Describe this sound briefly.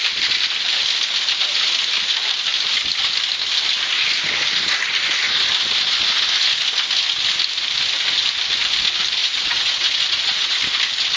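Heavy storm rain pelting down: a dense, steady hiss of drops hitting a surface.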